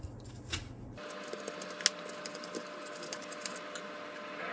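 Kitchen knife cutting melon rind on a cutting board, scattered light clicks as the blade meets the board. A faint steady hum with one constant tone starts about a second in.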